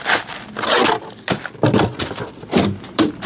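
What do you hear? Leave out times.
Plastic shrink wrap and packaging being torn off a sealed trading-card box and crinkled, in irregular bursts with short pauses.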